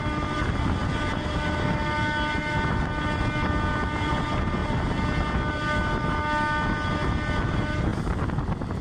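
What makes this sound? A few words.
train horn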